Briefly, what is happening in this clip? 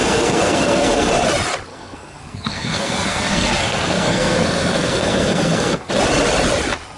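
Hitachi cordless drill boring small holes into a pine box, the motor whining and the bit cutting wood.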